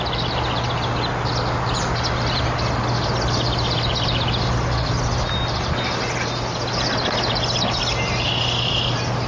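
Small songbirds calling in the reeds: several fast trills of short high notes, about a second or two each, and a short buzzy note near the end. A steady low hum runs beneath them.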